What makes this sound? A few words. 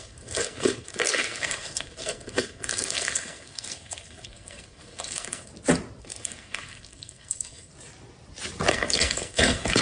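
slime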